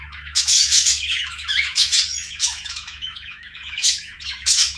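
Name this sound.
budgie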